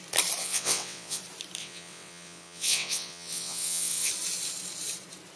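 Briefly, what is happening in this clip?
A snap-off craft knife cutting through a foam-board sheet along traced lines. It makes a string of short, irregular scratchy crunches and rips with brief pauses between strokes.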